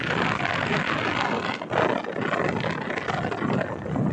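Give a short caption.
Wind buffeting the microphone of a vehicle moving along a road, mixed with the vehicle's running noise: an uneven rush with irregular swells.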